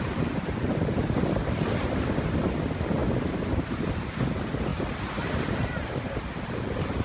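Small Black Sea waves breaking and washing over the shallows in a steady, rolling surf, with wind buffeting the microphone and adding a low rumble.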